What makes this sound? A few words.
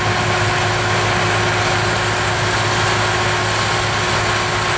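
forestry mulcher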